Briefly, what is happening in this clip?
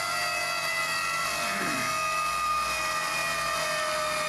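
Water-cooled CNC router spindle running with a steady, high, many-toned whine that slowly falls in pitch, with machine noise under it.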